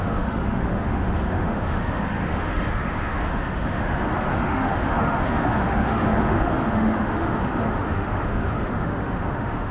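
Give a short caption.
Road traffic on a busy city avenue: cars passing in a steady wash of engine and tyre noise with a low rumble underneath.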